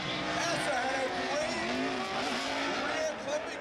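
Two drift cars sliding sideways in tandem, engines revving with notes rising and falling as the throttle is worked, over a steady hiss of tires squealing and spinning.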